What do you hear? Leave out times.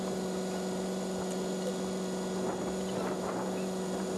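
HiBlow linear diaphragm air pump running with a steady, even hum, pushing air down a hose into the aerobic septic tank to blow out a clogged pipe.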